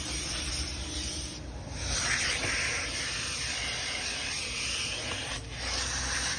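Car-wash vacuum sucking through a hose and red crevice nozzle as it is dragged over a carpeted floor mat, a steady hissing rush with the nozzle scraping the carpet. The rush drops out briefly twice, about one and a half and five and a half seconds in, as the nozzle shifts.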